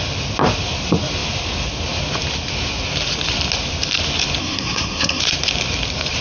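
Two sharp knocks about half a second in, then the crinkling and crackling of a bar soap's wrapper being handled and opened.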